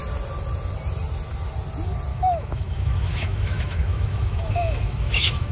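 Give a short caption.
Insects droning steadily at two high pitches over a low, steady rumble, with a few faint short rising chirps and a couple of brief clicks.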